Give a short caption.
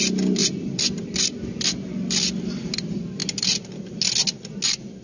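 Hand ratchet wrench clicking in quick, irregular strokes as a bolt on the accelerator cable bracket is backed out.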